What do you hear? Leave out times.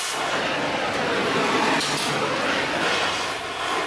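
Cutting torch with a circle-cutter attachment hissing as its flame and oxygen jet cut a round hole through steel plate.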